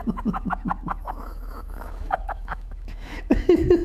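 A woman laughing hard behind her hands: quick breathy pulses of laughter that thin out midway, then a held vocal tone near the end.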